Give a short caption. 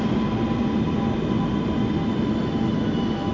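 A 7 line subway train of R188 cars pulls into the station and brakes to a stop. There is a steady rumble throughout.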